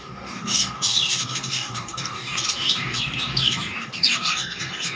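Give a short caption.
Budgerigars chattering.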